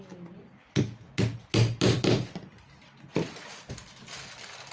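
Sharp wooden knocks as teak stool frame pieces are tapped together while their joints are fitted: a quick run of about six knocks, then one more, followed by a soft rustle.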